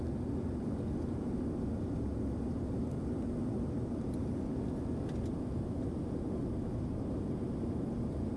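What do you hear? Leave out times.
Airbus A330-300 cabin noise heard from a window seat during descent: a steady low drone of engines and airflow over the fuselage.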